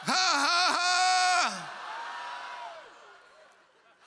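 A man's loud, high-pitched laughing whoop lasting about a second and a half, broken into a few drawn-out syllables, then a quieter held voice that fades away.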